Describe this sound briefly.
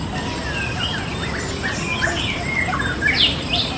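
Quail chirping in a bamboo trap: many short, high, overlapping chirps that rise and fall in pitch.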